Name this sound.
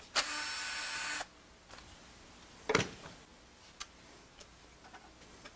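cordless drill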